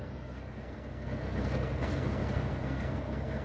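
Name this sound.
vehicle engine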